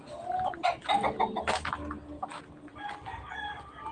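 A rooster crowing, a burst of pitched calls lasting about a second and a half, starting about half a second in.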